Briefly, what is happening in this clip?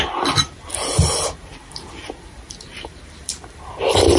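Eating noises close to the microphone: a metal spoon clinking and scraping in a stainless steel bowl of thukpa noodle soup, with chewing.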